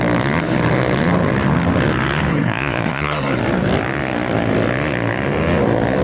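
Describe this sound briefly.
Several quad ATV engines racing together, their overlapping pitches rising and falling as the riders work the throttles.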